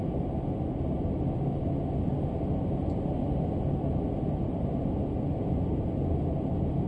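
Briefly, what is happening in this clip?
Steady in-cabin drone of a 2003 Chevrolet Silverado SS's supercharged 6.0-litre V8, fitted with a Magnuson MP122 supercharger, cruising at highway speed, mixed with road and tyre noise.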